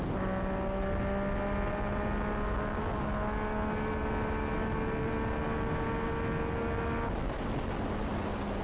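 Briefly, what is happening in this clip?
Yamaha MT-09 three-cylinder engine running at steady high revs at highway speed, with wind rushing over the microphone.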